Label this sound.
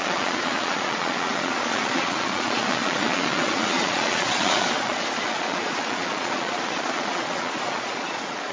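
rain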